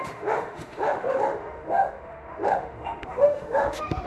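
Small dogs yapping in quick succession, about two or three short barks a second, with a couple of sharp clicks among them.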